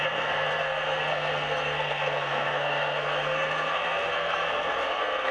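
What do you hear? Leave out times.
Dirt-track race car engine running hard, heard from a camera mounted in the cockpit as a loud, buzzing drone.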